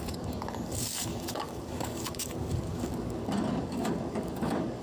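A few footsteps scuffing on gritty, debris-strewn concrete, with scattered small clicks between them.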